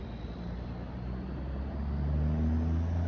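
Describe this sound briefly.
Semi truck's turbo-diesel engine running, its note swelling and easing.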